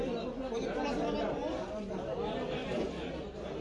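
Several people talking over one another: the steady chatter of a busy fish market.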